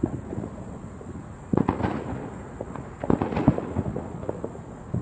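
Fireworks and firecrackers going off around the neighborhood: scattered single pops, with two rapid volleys of crackling bangs about two seconds in and again about three and a half seconds in.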